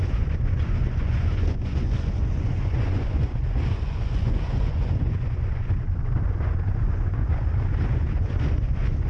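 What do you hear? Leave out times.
Steady, heavy wind buffeting on the microphone from riding along a road, a dense low rumble with road noise under it.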